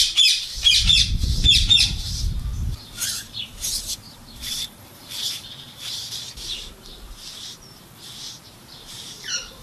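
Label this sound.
bird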